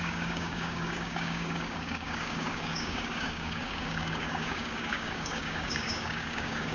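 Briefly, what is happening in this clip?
Water trickling in a small aviary pond, with a steady low hum underneath.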